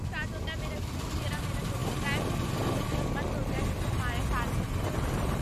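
Steady low rumble of a moving vehicle with wind buffeting the microphone, and short high chirps sounding over it throughout.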